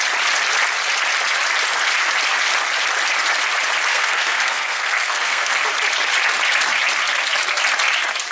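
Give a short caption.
A large audience applauding steadily.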